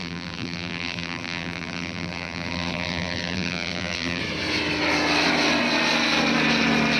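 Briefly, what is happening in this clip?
Aquila A211 single-engine propeller plane with a four-cylinder Rotax 912 engine, flying toward and over the listener.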